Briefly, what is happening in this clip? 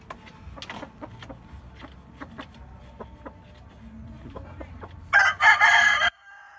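Rooster calling.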